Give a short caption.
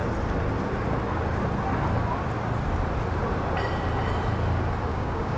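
City street traffic running steadily, with a low steady engine hum under the road noise.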